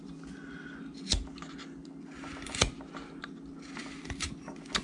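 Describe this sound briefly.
Carving knife slicing and shaving wood in short, irregular cuts while rounding a paw between the legs of a carved dog, with a few sharp knocks of blade and workpiece. A faint steady hum sits underneath.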